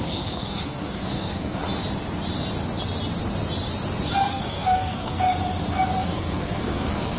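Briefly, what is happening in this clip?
Steady, high-pitched insect chorus droning in the trees.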